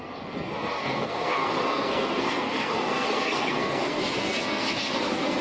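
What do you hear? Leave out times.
Airbus A350-941's Rolls-Royce Trent XWB turbofan engines at approach power as the airliner passes low overhead on its landing approach.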